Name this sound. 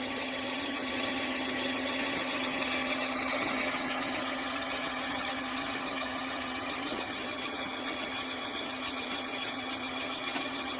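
smoke generator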